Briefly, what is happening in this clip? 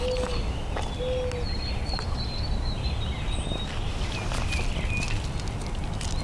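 Outdoor ambience: a steady low rumble of wind and handling noise, with scattered sharp clicks.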